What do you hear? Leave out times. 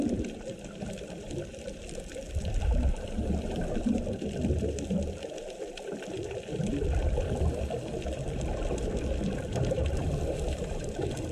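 Muffled underwater rumble picked up by an action camera in a waterproof housing.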